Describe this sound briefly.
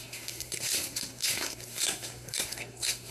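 Fresh lettuce leaves crunching and crinkling in a string of short, irregular crisp strokes, about a dozen, over a faint steady low hum.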